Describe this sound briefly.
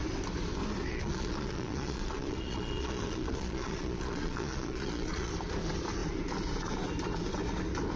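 Cow being milked by hand, milk squirting into a steel bucket in short faint spurts under a steady low rumble.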